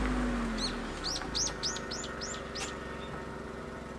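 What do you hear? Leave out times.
Honda S660's 658 cc turbocharged three-cylinder engine as the car drives past and away.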